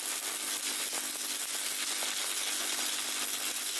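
Manual metal arc (stick) welding: the electrode's arc crackling steadily on steel, with a low steady hum under it.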